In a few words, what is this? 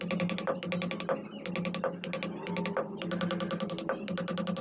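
carving gouge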